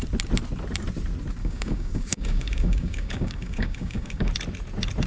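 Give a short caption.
Footsteps of a person walking across grass, with irregular clicks and rustles over a low rumble from the moving microphone.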